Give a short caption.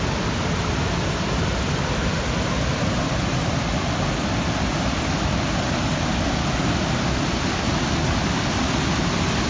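Steady rushing of several 8-to-10-foot waterfalls and the whitewater below them, water pouring over ledges cut into fresh river sediment.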